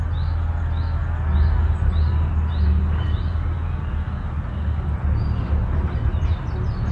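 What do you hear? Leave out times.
Small birds chirping.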